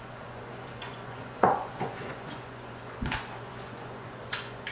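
Metal spoon clinking against a glass bowl of grits, a sharp ringing strike followed by a smaller one, then a dull knock as the bowl is set down on a wooden board about three seconds in. Faint short clicks of eating come between.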